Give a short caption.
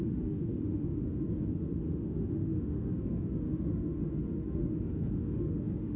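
Steady, deep cabin noise inside a Boeing 737 jet airliner climbing after takeoff: the engines and airflow heard from a window seat over the wing, even and unchanging throughout.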